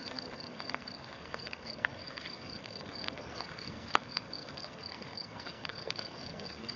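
A cricket chirping steadily, a short high chirp about four times a second, over scattered light clicks and crunches of wheels and feet on a gritty concrete path, with one sharp click about four seconds in.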